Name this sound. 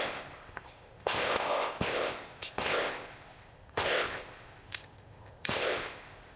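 gunshot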